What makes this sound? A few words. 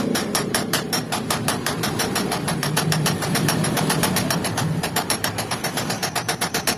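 hammer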